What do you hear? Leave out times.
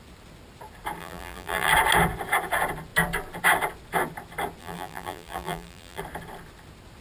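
Coiled rope being set down and handled on a vehicle's roof rack right beside the camera: an irregular run of close rubs, scrapes and knocks.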